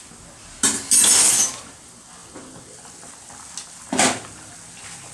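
Glass lid lifted off a pot of boiling corn with a clatter about half a second in, then a single sharp knock of cookware a few seconds later.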